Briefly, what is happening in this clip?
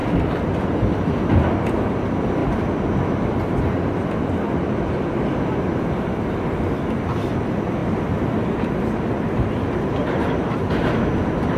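New York City subway train heard from inside the car, running steadily on the express run between stations: a constant rumble of wheels on rail.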